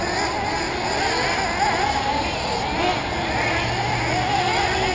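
Several 1/8-scale nitro RC buggy engines running at once, their overlapping high whines rising and falling in pitch as the cars accelerate and slow through the track.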